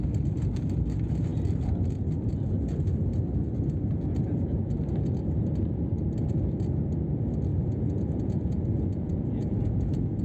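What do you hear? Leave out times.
Steady, loud low rumble inside a jet airliner's cabin as it rolls along the runway, the engines and the wheels on the runway blending into one continuous noise.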